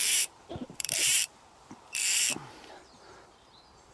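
Fly rod and line swishing through the air in false casts: three sharp whooshes about a second apart, then the casting stops.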